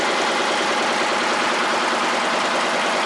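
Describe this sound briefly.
Twelve-tower 2003 Heidelberg Mercury web offset newspaper press running at speed: a loud, steady mechanical din with several constant hums and whines layered over it.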